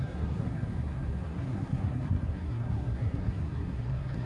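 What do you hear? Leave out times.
Street ambience dominated by a steady low rumble of motor vehicle engines, with faint voices of people nearby.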